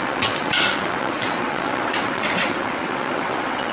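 Metal clinks and clanks of an aluminium cake tin and metal tongs being handled, a handful of sharp knocks with the loudest under a second in and a short high metallic ring about two and a half seconds in. There is a steady background hiss.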